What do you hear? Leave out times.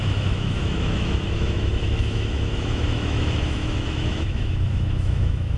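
Honda VTR1000 V-twin motorcycle with a loud exhaust running at riding speed, its engine rumble mixed with wind rush.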